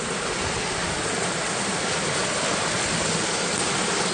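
Creek water pouring over a rock ledge into a shallow pool as a small waterfall, a steady splashing rush. One brief click sounds near the end.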